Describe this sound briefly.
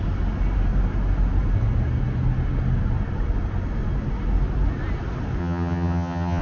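City street traffic: cars passing through an intersection, a steady mix of engine and tyre noise with swells as vehicles go by.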